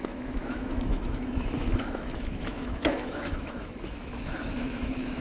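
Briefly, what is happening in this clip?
Giant Trance 3 full-suspension mountain bike rolling along packed-dirt singletrack: wind rumble on the mounted action camera's microphone and tyre noise, with a steady low buzz and scattered rattles and knocks over bumps.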